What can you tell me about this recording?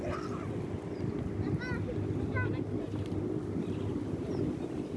Soundscapes > Nature
Soundwalk into Parque Tomás Garrido (Villahermosa, Tabasco) / Caminata Sonora dentro del Parque Tomás Garrido (Villahermosa, Tabasco)
It captures the nature soundscape in Parque Tomás Garrido Villahermosa, Tabasco (Mexico). The recording features nature ambience in a park: zanates, birds, steps, voices from people, people walking and running. Captura el paisaje sonoro natural del Parque Tomás Garrido en Villahermosa, Tabasco. Se escuchan sonidos de zanates, pajaros, voces, pasos, gente caminando, aves y gente caminando y corriendo. Audio por Joaquín Avendaño
Mexico, soundwalk, environment, urbanenvironment, binaural, sounds, ambient, nature, latinamerica, archivosonoro, villahermosa, street, city, urbanexploration, Tabasco, park, students, birds, recording, soundscape, field-recording, urban